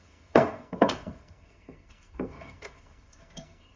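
Hard foot-shaped shoe props knocking and clattering in a suitcase as they are pulled from their mounts. A sharp knock comes about half a second in and another just after a second, followed by a few lighter taps.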